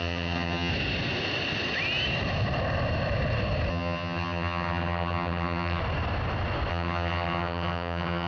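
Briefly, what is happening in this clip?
Twin Pratt & Whitney F100 turbofans of USAF F-15 fighter jets.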